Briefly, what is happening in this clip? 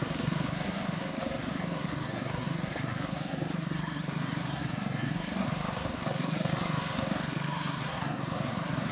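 Riding lawn mower's engine running steadily as the mower is driven along.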